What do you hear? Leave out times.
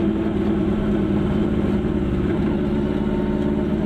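Car engine running at a steady low speed, heard from inside the cabin as a constant low drone with road noise, and a few faint ticks and rattles.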